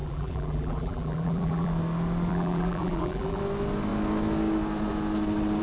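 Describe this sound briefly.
Honda S2000's 2.0-litre four-cylinder engine heard from inside the cabin while driving.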